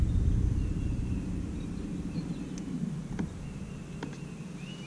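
Bow-mounted electric trolling motor running, a low hum that fades over the first three seconds, with a couple of light knocks on the boat deck and birds chirping.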